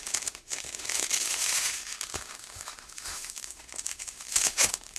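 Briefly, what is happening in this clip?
Foil wrappers of 2015 Topps Valor Football trading-card packs crinkling and tearing as packs are ripped open by hand, in irregular repeated bursts.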